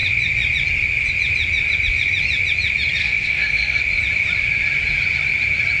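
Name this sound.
corella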